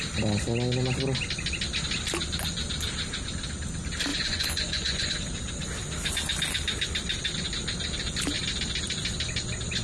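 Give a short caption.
Night insects calling.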